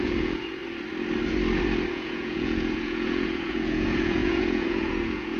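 Steady low hum of a running motor in the background.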